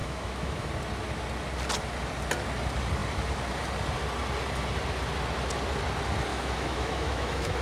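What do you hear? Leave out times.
Heavy diesel engines of road-construction trucks and machinery running steadily at low speed, a deep continuous drone.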